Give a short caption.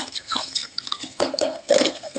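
Hard ice being bitten and chewed close to the microphone.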